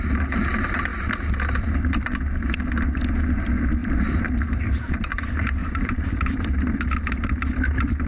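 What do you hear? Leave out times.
Wind rushing over an action camera's microphone and a fat bike rumbling and rattling down a rocky dirt trail, with many sharp clicks and knocks from the bike and stones.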